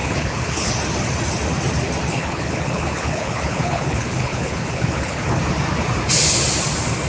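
Large mining dump truck's diesel engine running steadily as the truck creeps up the ramp into the ship's hold. About six seconds in there is a loud burst of air-brake hiss lasting about a second.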